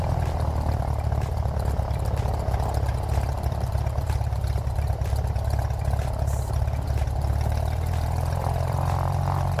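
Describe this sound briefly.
Single-engine piston airplane engine and propeller running at taxi power, a steady low drone whose pitch shifts a few times as the power changes.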